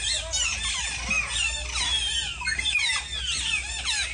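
A flock of small caged parrots chattering, with many overlapping high chirps and squawks.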